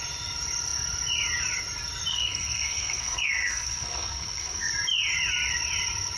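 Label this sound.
birds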